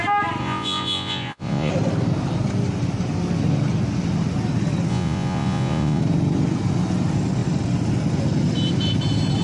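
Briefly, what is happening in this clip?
Busy road traffic: motorcycle and truck engines running and passing close by, with vehicle horns tooting a few times.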